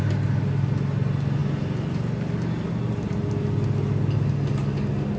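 A steady low machine hum, like a motor or fan running, with a few faint ticks over it.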